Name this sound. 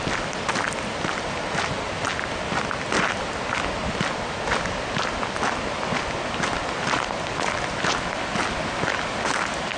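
footsteps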